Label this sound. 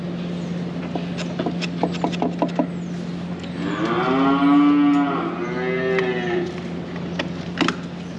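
cattle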